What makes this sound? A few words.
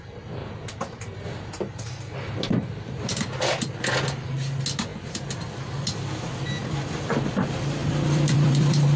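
wire connectors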